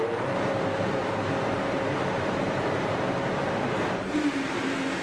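Countertop blender switched on and running at high speed, puréeing fresh and dried mango into a thick pie filling. The motor starts abruptly, and its note drops to a lower pitch about four seconds in.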